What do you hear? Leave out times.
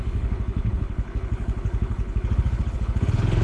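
Honda Super Cub C125's air-cooled single-cylinder 125 cc engine and exhaust heard while riding, with wind and road noise.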